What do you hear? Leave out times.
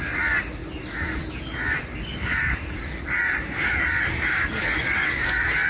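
A group of crows cawing over and over without let-up: agitated calls from adult crows guarding a grounded sick young crow.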